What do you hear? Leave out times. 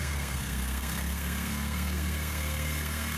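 Honda CD 70's 72 cc single-cylinder four-stroke engine idling steadily.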